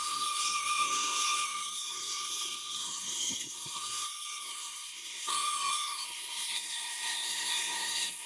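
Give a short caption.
A handheld rotary tool with a thin cut-off disc grinding into a steel airgun receiver tube.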